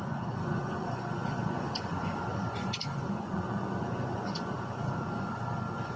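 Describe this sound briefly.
Steady low mechanical rumble, like a motor running, with a few faint light clicks scattered through it.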